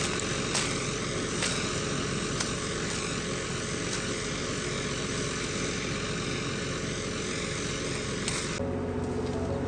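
Farm tractor and air seeder running steadily: an even engine-and-fan noise with a faint hum, and a few light clicks in the first two seconds. Near the end the sound cuts abruptly to a lower, steadier engine hum.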